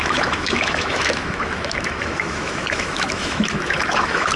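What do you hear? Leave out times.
Sea kayak paddling on calm water.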